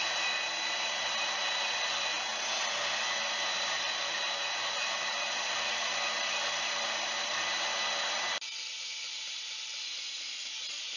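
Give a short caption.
Milwaukee Portaband portable band saw running steadily with a bimetal blade, cutting through a metal flat bar.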